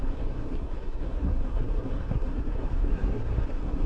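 Riding noise from a 2020 Suzuki V-Strom 650 motorcycle at steady highway speed. A low wind rumble on the microphone dominates, with the 645 cc V-twin engine running steadily underneath.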